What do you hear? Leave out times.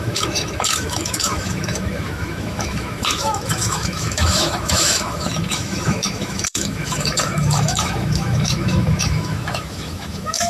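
Close-up eating sounds: chewing and wet mouth clicks, with fingers scraping and tapping food on a steel plate. These come as irregular sharp clicks.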